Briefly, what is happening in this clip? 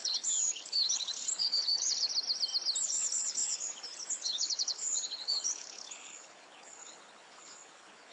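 Bananaquit singing: high, rapid buzzy trills in short repeated phrases.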